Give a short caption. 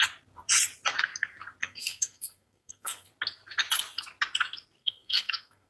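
Close-miked eating sounds: wet chewing and small crunches in irregular clusters, with short pauses between bites.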